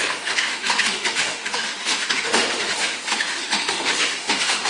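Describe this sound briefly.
A bulldog scratching and pawing at a treadmill belt: a fast, uneven run of claw scratches and taps. Five short vocal sounds from the dog are spread through it.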